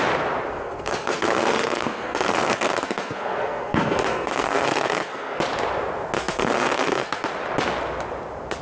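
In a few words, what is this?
firework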